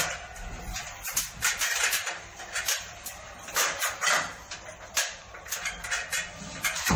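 Scattered clicks, knocks and rustles, several a second and uneven, from hands handling pipes, cables and fittings in a ceiling opening during a split air conditioner installation.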